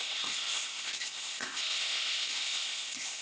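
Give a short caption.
Food frying in a wok over a wood fire, stirred with a metal spoon: a steady sizzle that swells and eases, with several sharp clicks and scrapes of the spoon against the pan.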